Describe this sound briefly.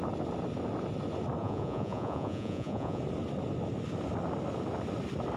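Sea surf breaking and washing over rocks, mixed with strong wind blowing on the microphone, at a steady level.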